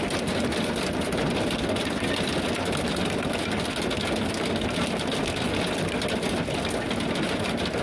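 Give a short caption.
Hail and rain pelting a camper van's roof and windows in a dense, steady clatter of rapid, irregular impacts.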